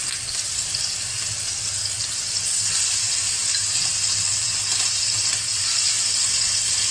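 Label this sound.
frying meat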